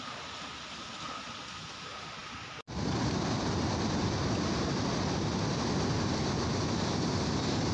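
Steady rushing noise of flowing floodwater. It cuts off abruptly about two and a half seconds in and gives way to a louder, hissier rush of water.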